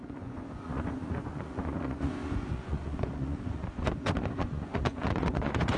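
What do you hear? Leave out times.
Passenger boat's engine running steadily under a continuous rush of wind and water, with a low hum. Wind buffets the microphone and the phone scrapes against clothing in repeated crackling bursts.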